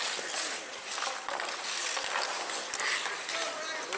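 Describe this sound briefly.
Hockey skates scraping and carving on outdoor rink ice, with several sharp clacks of sticks and puck and shouting voices in the background.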